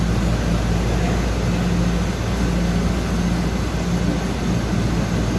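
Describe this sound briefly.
Steady mechanical hum with a constant low tone and a noisy haze over it, unchanging throughout.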